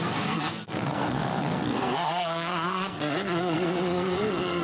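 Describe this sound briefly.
Two-stroke motocross bikes revving hard and shifting on a dirt track, the engine pitch climbing and dropping, in several short clips cut together.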